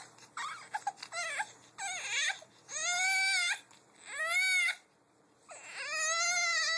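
Infant fussing and crying in high-pitched wails: short whines at first, growing into longer cries, with a brief break about five seconds in before one long continuous cry. A baby protesting at being pinned down by its twin.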